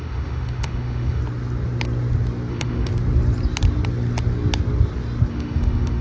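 A low, steady engine-like hum runs throughout, with a few scattered sharp crackles, likely sticks burning in a small wood-burning camp stove.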